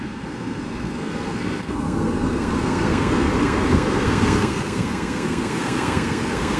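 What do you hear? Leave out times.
Heavy sea surf breaking and washing against a rock stack, with wind buffeting the microphone.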